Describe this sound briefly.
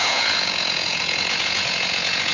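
Two-stroke chainsaw with a 28-inch bar cutting into a large dead tamarack trunk. The engine runs at full throttle, its pitch wavering under load.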